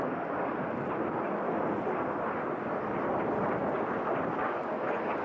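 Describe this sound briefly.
Steady jet roar from a formation of Kawasaki T-4 aerobatic jets flying a smoke-trailing loop overhead.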